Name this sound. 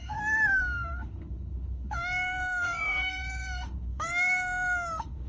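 cat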